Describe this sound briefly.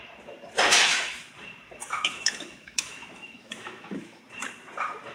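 Spring-forming machine cycling while it makes small extension springs from .020-inch stainless steel wire: a run of sharp mechanical clicks and clacks from the tooling.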